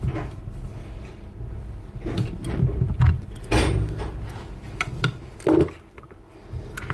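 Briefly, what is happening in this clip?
Metal parts of a Ryobi ERT-1150V router being handled on a workbench: irregular clinks, taps and knocks as the motor armature and aluminium housing are moved and fitted together.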